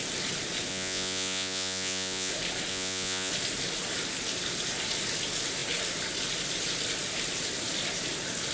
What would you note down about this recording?
During all the evening, a brutal sleet shower is falling on a small very solitary hamlet named Le Fau, in the Cantal mountains. From the front of a small degraded building, water is falling on the ground.